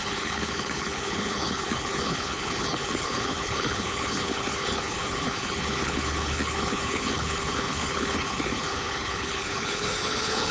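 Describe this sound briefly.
Miyako electric hand mixer running steadily, its twin beaters whipping a pink cheese drink mix in a plastic bowl until it thickens and froths.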